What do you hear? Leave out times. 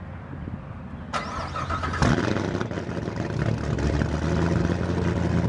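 Hennessey HPE1000 Corvette ZR1's supercharged V8 being started.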